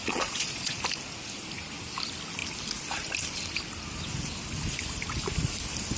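Shallow muddy paddy water splashing and trickling as bare feet wade and a hand digs into the mud, with scattered small wet clicks and dribbles.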